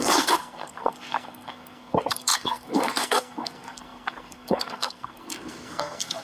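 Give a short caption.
A person slurping noodles from a spicy red soup and chewing.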